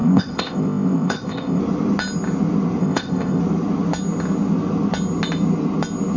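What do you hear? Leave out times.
Hand hammer striking a red-hot 12 mm round steel bar on an anvil, drawing it down to a taper.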